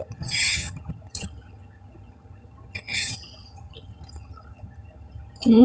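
Eating sounds: a metal spoon clinking and scraping on a glass plate, with mouth noises in two short bursts. Near the end comes a short hummed voice sound, made with a full mouth.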